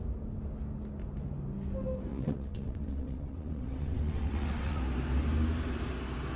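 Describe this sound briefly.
Cabin sound of a 2008 Blue Bird All American rear-engine CNG school bus on the move.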